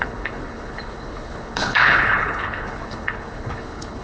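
Pool balls on a Chinese eight-ball table: a few light clicks, then one loud sharp knock about two seconds in that rings and trails off over about a second, as the object ball is potted in the corner pocket.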